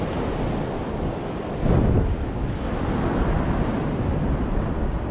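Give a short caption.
Wind buffeting the microphone over steady surf.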